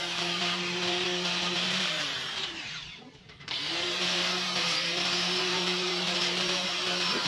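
Angle grinder with an abrasive disc grinding on a stainless steel railing panel: a steady high whine with a harsh hiss of disc on metal. It is switched off about two and a half seconds in and spins down, then starts up again about a second later and runs steadily on.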